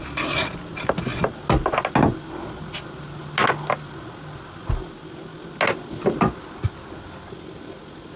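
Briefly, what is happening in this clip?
Kitchen prep handling sounds: scattered sharp knocks and clicks of utensils and dishes.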